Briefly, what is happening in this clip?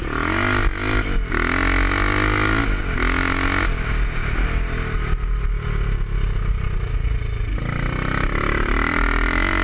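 350 BSA single-cylinder four-stroke scrambler engine revving hard and easing off again and again as it is ridden at racing speed, the pitch climbing and dropping with each burst of throttle. Clattering knocks from the bike over the bumps run through it.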